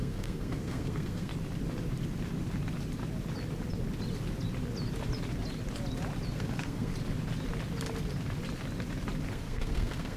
Cley Next the Sea, Norfolk, UK - Mist on the trees
Early morning in Cley for World Listening Day. The mist was heavy and with the sound of it dripping from the trees along with the humidity I felt I'd touched a part of a rainforest.